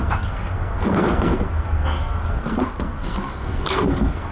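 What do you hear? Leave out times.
Unboxing handling noises: a cardboard box, plastic bags and a floor mat rustle and knock, with scattered short clicks and thumps over a steady low rumble.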